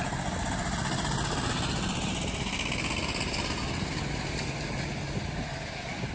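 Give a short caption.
Tractor engines running as tractors drive past one after another on cobblestones, the sound swelling as each one comes close.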